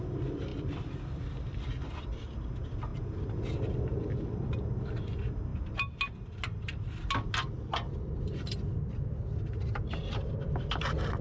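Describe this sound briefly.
Hand-tool work on a car's lower AC belt tensioner and belt.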